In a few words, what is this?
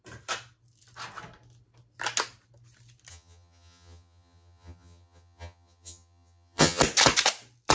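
Nerf blaster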